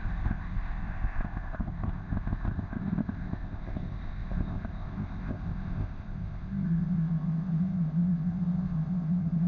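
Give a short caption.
P&M Quik GT450 flexwing microlight's Rotax 912 engine and pusher propeller running at take-off and climb power: a loud, steady drone heard from on board, with wind rushing over the microphone.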